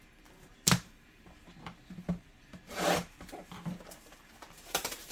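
Trading cards and a hard plastic card holder being handled on a table: a sharp tap about a second in, a rubbing slide around three seconds, then a few light clicks and taps near the end.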